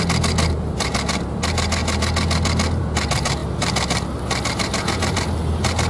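Several camera shutters firing in rapid continuous bursts, many clicks a second, with short pauses between bursts: photographers shooting in burst mode. A steady low hum runs underneath.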